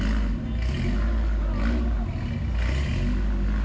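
Modified Honda Civic hatchback's engine and exhaust rumbling deeply as it rolls slowly off, the revs rising and falling with each blip of the throttle.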